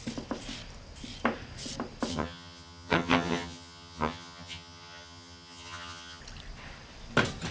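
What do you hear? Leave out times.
Scattered light knocks and clinks of a small wooden cup, a jar and a bowl with a spoon being handled on a table.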